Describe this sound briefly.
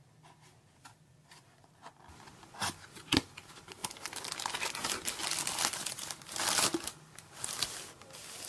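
A cardboard box being unboxed and a styrofoam packing block handled: tearing, crinkling and rubbing of packaging with scattered knocks and clicks.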